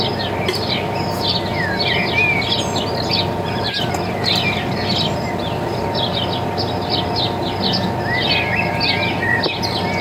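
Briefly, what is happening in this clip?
Birds chirping and trilling over steady insect-like buzzing and a constant hum, as one continuous nature ambience.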